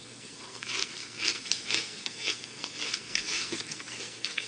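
A person chewing a mouthful of aloo bhujia, small crunchy fried potato-and-chickpea noodles, with faint irregular crunches starting about a second in.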